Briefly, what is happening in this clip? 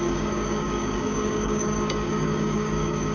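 Lathe running with a steady hum while a turning tool takes light cuts on a spinning Alumilite resin pen blank, scraping off cured CA glue and resin as shavings.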